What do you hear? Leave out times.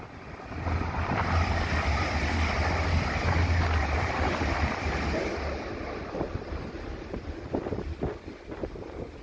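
Passenger train passing through the station and pulling away.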